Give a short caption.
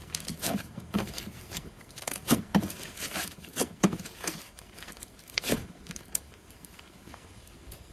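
Slime being stretched, poked and pressed by hands.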